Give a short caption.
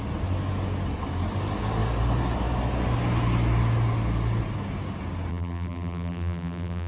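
Road traffic noise: a steady low rumble of vehicles that swells louder a few times.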